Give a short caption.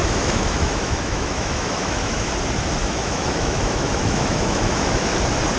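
Surf washing and breaking over a rocky shoreline in a steady, unbroken rush, with wind rumbling on the microphone.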